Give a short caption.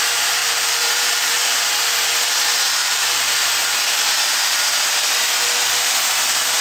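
Electric angle grinder running steadily with a 3000-grit dry resin diamond polishing pad rubbing on a marble floor: a constant motor whine over the hiss of the pad on the stone.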